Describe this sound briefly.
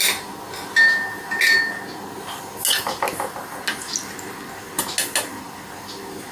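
Scattered clinks and taps of kitchen utensils against a stainless-steel mixer-grinder jar as ghee and vanilla essence are added.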